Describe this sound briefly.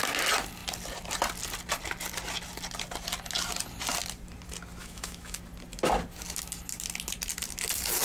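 Plastic wrap on a sealed trading-card box crinkling and tearing as it is handled and pulled open by hand.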